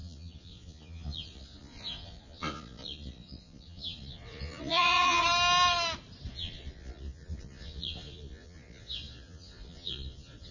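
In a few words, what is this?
sheep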